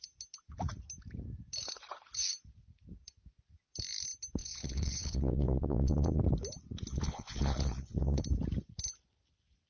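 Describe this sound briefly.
Spinning reel being cranked in stop-start spells while a hooked fish is played on a bent ultralight rod; the reel's gears tick and click.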